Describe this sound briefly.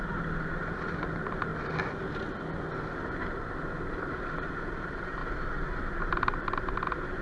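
Bobsled roller coaster car being hauled up the lift hill, heard from the rider's seat: a steady mechanical whine over a rumble.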